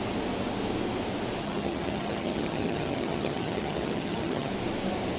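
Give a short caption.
Steady, loud rushing roar of the hydroelectric plant's surroundings, like heavy running water.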